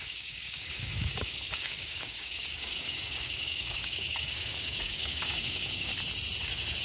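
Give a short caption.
A cicada buzzing from the trees.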